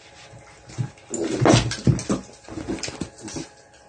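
A small dog making a series of short sounds at play. They start about a second in, are loudest a little before the two-second mark, and thin out into a few shorter ones before stopping near the end.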